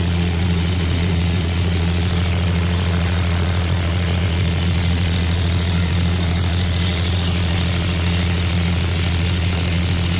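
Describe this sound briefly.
John Deere farm tractor's diesel engine running steadily at an even speed, heard close up from the driver's seat.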